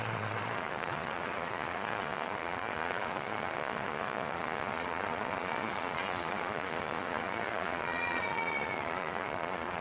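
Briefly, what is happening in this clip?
Steady outdoor background noise with three animal calls, each falling in pitch.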